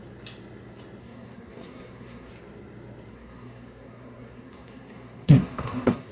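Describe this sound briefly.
Tabletop handling sounds of a meal: scattered light clicks and taps.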